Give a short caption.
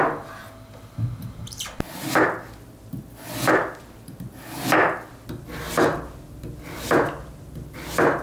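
A kitchen knife cutting through Korean radish onto a wooden cutting board.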